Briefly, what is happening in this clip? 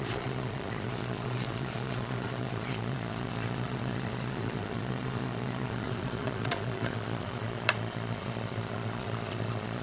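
Steady hum of kitchen machinery, such as an exhaust hood fan, running throughout.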